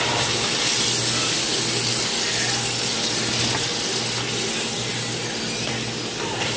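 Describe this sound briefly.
Steady hiss of hot cooking oil sizzling in the pan after a batch of potatoes has been fried, with a few light clicks of metal tongs against the bowl.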